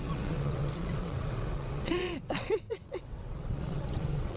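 Motor scooter riding along a street: steady engine and road noise with a heavy low rumble. A brief voice sound from the rider comes about two seconds in.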